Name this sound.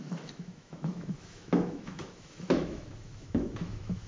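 footsteps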